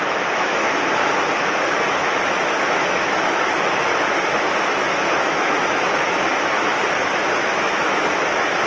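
Steady, even rush of a mountain stream's flowing water, with no change in level.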